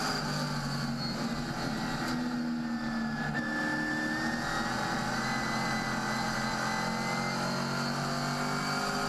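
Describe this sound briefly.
NASCAR Sportsman race car's V8 engine heard from inside the cockpit at race pace.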